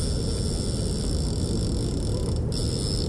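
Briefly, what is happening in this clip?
Wind buffeting the camera's microphone: a loud, steady low rumble.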